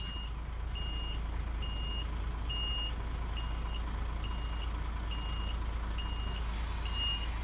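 Diesel truck tractor running at idle while its reversing alarm beeps a single high tone about once a second as it backs up. A steady hiss comes in near the end, in step with the air suspension being raised.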